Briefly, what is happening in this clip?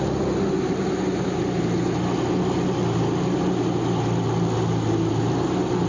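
Engine running steadily at a constant pitch.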